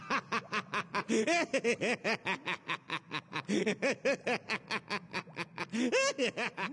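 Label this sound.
laughter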